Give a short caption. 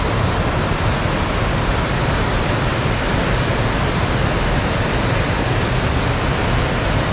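Steady rushing of a waterfall: an even, loud noise of falling water.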